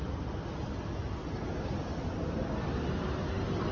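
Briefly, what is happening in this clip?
City street ambience: steady traffic noise from road vehicles.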